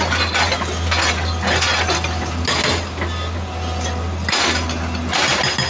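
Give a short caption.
Hydraulic rock breaker on a Hitachi excavator hammering rock in repeated bursts of rapid, even blows, over the steady drone of the excavator's diesel engine.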